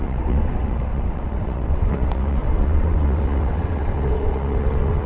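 Steady low rumble of city street traffic, with wind on the microphone.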